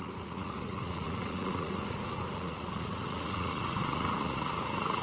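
Helicopter running at high power on the ground: steady turbine whine over rotor noise, growing louder about four seconds in as it starts to lift off.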